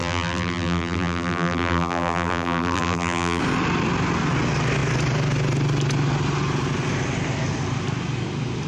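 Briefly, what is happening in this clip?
Road traffic: motor vehicles passing one after another over a steady engine hum. Each swells and fades, about five in all.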